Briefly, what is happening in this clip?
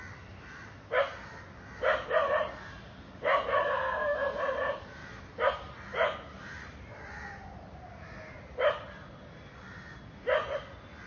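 A dog barking repeatedly, in single barks and quick runs of several, with short pauses between. It is barking in alarm at two snakes coiled together in front of it.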